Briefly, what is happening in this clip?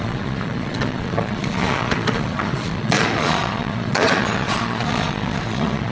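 Plastic retaining clips of a car's rear cargo-area sill trim panel snapping loose as the panel is pulled up by hand: several sharp snaps.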